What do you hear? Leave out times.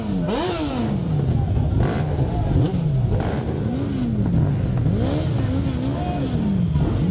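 Motorcycle engines revved again and again.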